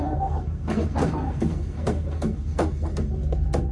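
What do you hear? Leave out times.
Chickens clucking softly, with scattered sharp clicks and rustles throughout, over a low steady hum.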